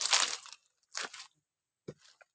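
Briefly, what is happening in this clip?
Dry leaf litter and twigs crunching and rustling in irregular bursts, with a few sharp snaps, as someone moves through them among mangrove roots.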